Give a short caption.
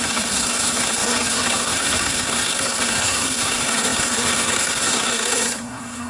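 Scroll saw cutting through a stacked blank of four wood species, the blade's fast up-and-down chatter mixed with a steady motor hum.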